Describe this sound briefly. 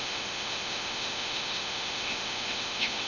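Ducklings peeping from beneath their brooding mother: many short, high peeps scattered irregularly over a steady hiss.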